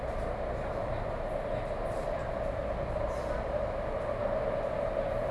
Orange Line (Taipei Metro) - Mother and child
from Zhongshan Elementary School Station to Zhongxiao Xinsheng Station, Sony PCM D50 + Soundman OKM II
信義區, 台北市 (Taipei City), 中華民國, July 2013